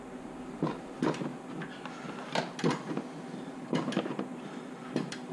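Tool clicks and knocks, about six of them, irregularly spaced, as a wrench turns the Honda B16A2 engine over by hand at the crankshaft bolt, turning the new timing belt and cam pulleys.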